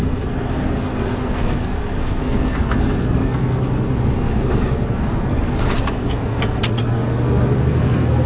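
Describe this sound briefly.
Renault T 460 truck's six-cylinder diesel engine running while the truck drives, over steady road noise; the engine note shifts as it goes.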